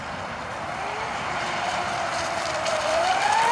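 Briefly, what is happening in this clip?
Motor of a radio-controlled catamaran speedboat running flat out, a high whine that comes and goes as the boat passes.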